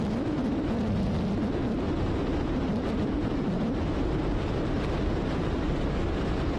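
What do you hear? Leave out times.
Motorcycle engine running at road speed, its note drifting up and down with the throttle, under heavy wind rush on the camera microphone. Loud and continuous throughout.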